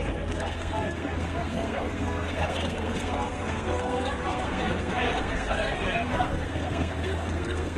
summer weekend evening, loads of people gather at one of the barbeque areas on former Tempelhof airport.
(SD702, Audio Technica BP4025)
Berlin, Germany, July 2013